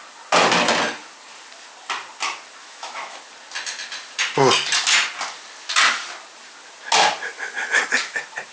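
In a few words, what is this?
wooden blocks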